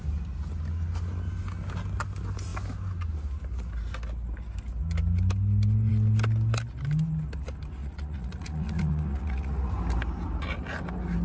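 Scattered sharp clicks and taps of a metal screwdriver prying at the plastic trim clips of a steering wheel's rear cover, over a loud low hum that shifts in pitch now and then.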